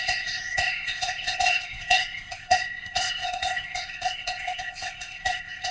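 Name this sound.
cowbell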